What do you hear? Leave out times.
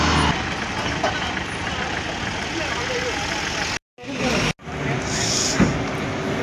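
Engines of a convoy of security-force vehicles, among them an armoured personnel carrier, running as they move along a gravel road, with voices in the background.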